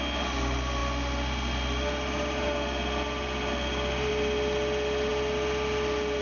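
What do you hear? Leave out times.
The diesel engine of a 2006 John Deere 320 skid steer loader runs steadily under load while pushing snow, heard from inside the cab as a constant drone with whining tones.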